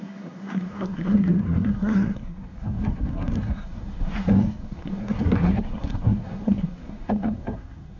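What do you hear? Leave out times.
Hull of an Old Town Saranac 146 canoe scraping and bumping as it is pushed off a grassy bank and climbed into, irregular knocks carried loudly through the hull.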